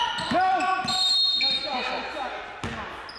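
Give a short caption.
Gym sounds of a basketball game in play: players and spectators calling out, a basketball bouncing on the hardwood court, and short high-pitched squeaks of sneakers, with echo from the hall.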